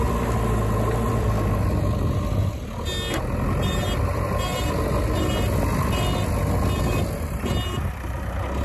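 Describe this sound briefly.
Heavy diesel engines of a backhoe loader and tipper trucks running steadily.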